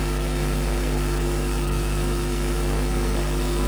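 Steady electrical mains hum: a low, unchanging hum with several evenly spaced higher overtones over faint hiss.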